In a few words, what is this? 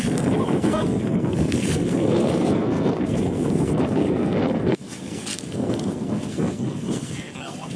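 wind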